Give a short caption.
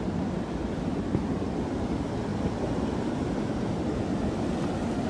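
Rushing water of a small waterfall, a steady hiss that grows gradually louder.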